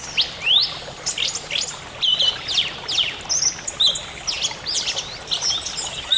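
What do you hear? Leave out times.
Several birds calling and singing at once: a busy mix of short chirps, whistled sweeps and fast trills, over a faint steady background hiss.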